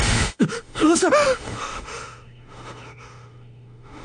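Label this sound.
gasp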